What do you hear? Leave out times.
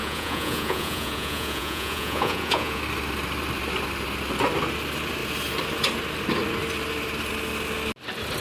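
Diesel engine of a crawler excavator running steadily, with scattered clanks.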